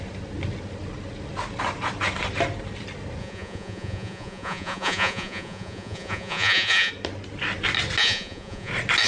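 Knife cutting a tomato and clicking against a metal plate in scattered taps, with a denser run of louder taps in the second half as the tomato is diced on the plate.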